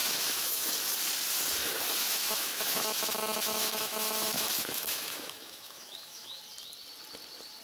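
Tall grass rustling and footsteps squelching on wet ground, with a brief pitched sound in the middle. About two-thirds of the way through it quietens, and a bird chirps faintly a few times.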